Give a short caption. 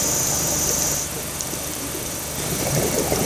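Scuba diver breathing through a regulator underwater: a hissing inhale.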